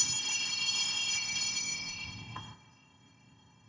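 Altar bells ringing for the elevation of the chalice at the consecration: a bright ringing for about two and a half seconds that then stops, with one tone fading out a moment longer.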